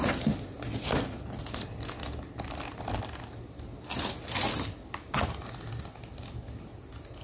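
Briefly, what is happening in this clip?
Crinkling and tearing sounds of something being handled by hand. Scattered sharp strokes come first.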